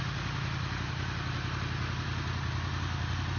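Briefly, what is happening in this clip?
2015 Yamaha YZF-R1's 998 cc crossplane inline-four, breathing through an aftermarket carbon-fibre muffler, starting up and catching right at the outset.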